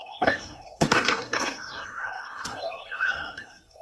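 Ice cubes dropped by hand into a glass of water: a few faint clinks against the glass, the loudest about a second in.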